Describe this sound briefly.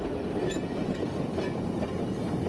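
Sacramento Northern electric interurban train approaching and passing close.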